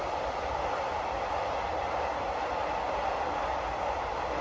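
Passenger train running, heard from on board: a steady rumble with an even rushing noise.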